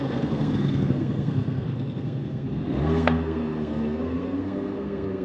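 A small motor scooter approaching and passing close by. Its engine note drops in pitch as it goes past a little over halfway through, with a single sharp click at that moment.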